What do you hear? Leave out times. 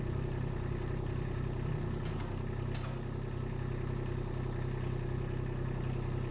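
Kubota compact tractor's diesel engine running steadily at low revs.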